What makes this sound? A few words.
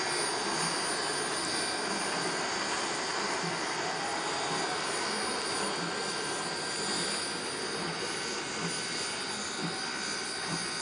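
steam train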